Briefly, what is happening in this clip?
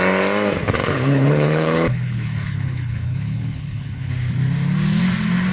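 Rally car engines at full effort going past. The first, a red Mitsubishi Lancer Evolution, revs hard through quick gear changes, its note climbing and dropping in steps.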